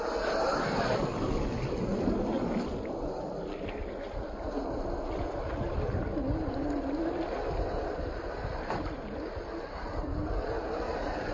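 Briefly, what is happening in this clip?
Electric drive motors and gearboxes of RC rock crawlers whining as they crawl over wet rock in a shallow stream.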